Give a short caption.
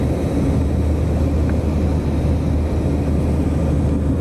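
Steady drone of an airliner's engines and rushing air, heard inside the passenger cabin, with a few faint ticks.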